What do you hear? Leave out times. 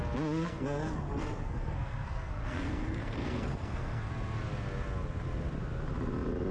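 Dirt bike engines running and being revved, the pitch climbing and dropping again and again as the throttle is worked.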